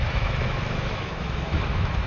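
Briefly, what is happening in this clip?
Steady low rumble of a vehicle with wind noise on the microphone, and a faint high ticking throughout.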